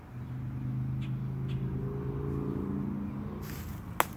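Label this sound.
engine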